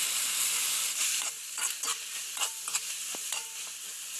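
Clams and leafy greens sizzling in a pan while a metal ladle stirs them, with a cluster of sharp clicks and knocks of the ladle against the pan and shells from about one and a half to three and a half seconds in, a couple of them ringing briefly.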